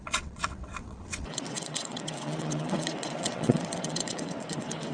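Light metallic clicks and rattles as the oil drain plug is turned by hand back into a VW Golf's sump, with one louder click partway through. A faint steady hum sits underneath.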